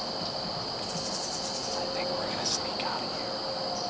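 Crickets and other insects calling in a steady evening chorus: a continuous high-pitched trill, joined about a second in, and again near the end, by a higher pulsing trill. A faint short tick comes near the middle.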